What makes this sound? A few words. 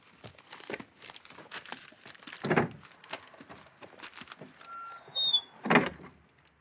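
door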